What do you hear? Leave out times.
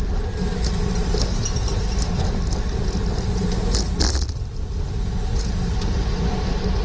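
Steady wind rush over a bike-mounted action camera's microphone while riding at race speed, with a steady hum underneath and occasional clicks.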